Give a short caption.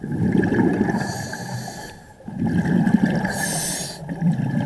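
Scuba diver breathing through a regulator underwater.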